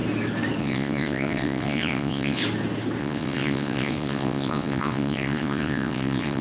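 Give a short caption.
Several small birds chirping and calling, short rising and falling notes scattered throughout, over a steady low background hum.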